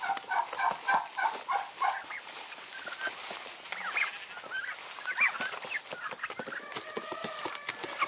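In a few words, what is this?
turkey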